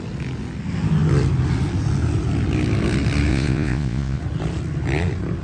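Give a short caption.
Motocross bikes racing past on a dirt track, engines revving up and down.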